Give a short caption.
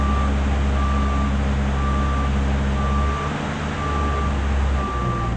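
Boom lift's engine running steadily.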